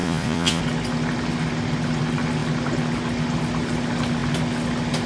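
A steady low hum over even background hiss, with a few faint clicks, one sharper about half a second in.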